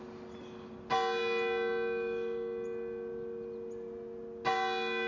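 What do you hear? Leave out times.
A church tower bell tolling slowly.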